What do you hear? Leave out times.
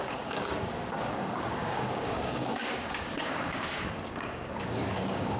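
Skateboard wheels rolling on pavement with a steady low rumble, broken by several sharp clacks of the board striking the ground.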